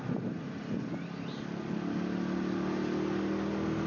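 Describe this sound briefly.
Motorbike engine running under way, its pitch shifting several times as it climbs, with wind buffeting the microphone in gusts.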